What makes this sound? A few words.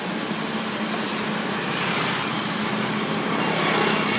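crane engine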